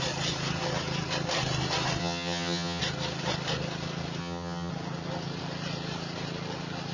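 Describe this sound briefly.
Straw and grass chopper-grinder, driven by a 6.5 hp engine, running steadily while dry rice straw is fed in and milled to fine dust.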